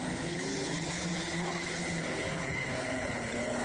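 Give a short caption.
Several racing go-kart engines running hard as a group of karts passes, their overlapping engine notes rising and falling with the throttle.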